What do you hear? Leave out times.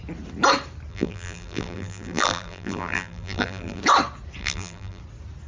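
Pug puppy barking in short, sharp yaps at its own reflection in a mirror, with about five louder barks among quieter ones spread through.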